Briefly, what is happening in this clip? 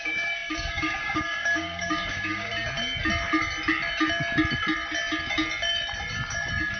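Many cowbells clanking on a herd of cattle walking by.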